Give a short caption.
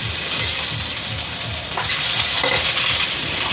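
Mustard-flower fritters sizzling in hot oil in a metal wok, with occasional sharp clicks of a spatula against the pan.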